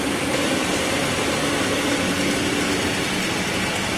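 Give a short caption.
Model trains running on a layout.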